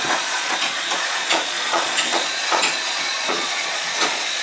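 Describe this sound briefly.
Boatyard work noise.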